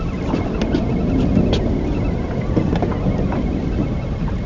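Steady wind and water noise around a small fishing boat on open sea, with a few faint clicks.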